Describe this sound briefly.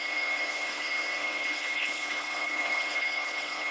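Small benchtop bandsaw running and cutting a wooden block, a steady motor whine with a high tone that steps slightly in pitch a few times.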